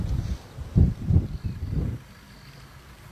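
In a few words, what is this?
leopard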